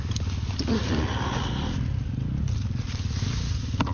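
Husqvarna FE350 dirt bike's four-stroke single-cylinder engine running at low, steady revs, with a few sharp clicks and knocks from the bike.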